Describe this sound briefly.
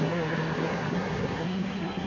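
Gree 10,000 BTU window air conditioner running: a steady rush of fan air over a low, even hum.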